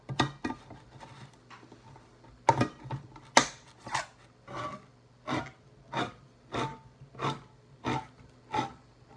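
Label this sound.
can opener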